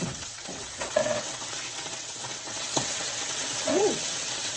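Meat sizzling on an electric griddle, with metal tongs clicking and scraping as pieces are moved; one sharp click about three seconds in.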